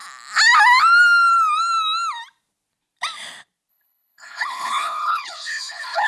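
A woman's long, high-pitched wailing cry of dismay, then a sharp breath and a second wailing cry that wavers and falls in pitch: her shocked reaction to finding her head shaved.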